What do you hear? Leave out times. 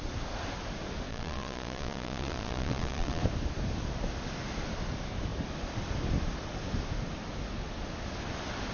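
Sea surf washing onto a sandy beach, a steady rushing hiss, with wind buffeting the microphone in a low rumble.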